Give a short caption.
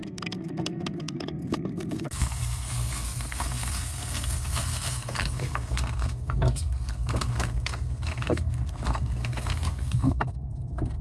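Kitchen knife chopping vegetables on a wooden cutting board: runs of quick taps.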